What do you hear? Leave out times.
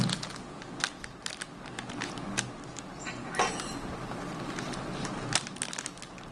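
A laminated plastic drink-powder packet being handled, crinkling and rustling, with repeated sharp snips of scissors cutting it open.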